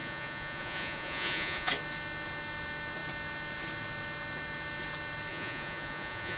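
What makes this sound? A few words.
glass engraving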